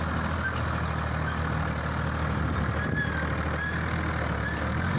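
Fiat 480 tractor's three-cylinder diesel engine running steadily under load as it pulls a tine cultivator through the soil.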